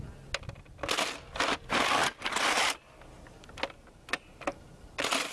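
Nerf Mega Centurion blaster firing a dart with a sharp snap about half a second in, followed by several rasping plastic slides as its priming handle is worked, a few light clicks, and another sharp shot near the end.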